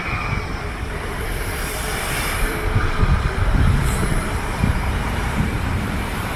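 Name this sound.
ambient noise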